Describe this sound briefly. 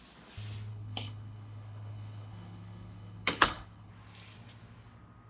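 Several sharp clicks and knocks of an apartment door and its lock being handled.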